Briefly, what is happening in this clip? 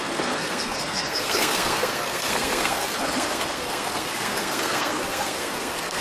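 Aquarium water bubbling and trickling steadily, from an air stone's stream of rising bubbles.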